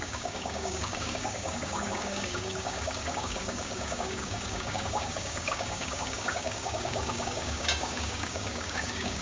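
Thekua dough pieces frying in ghee in a steel kadhai: a soft, steady sizzle of fine crackling bubbles. The ghee is kept only moderately hot so the thekua fry slowly.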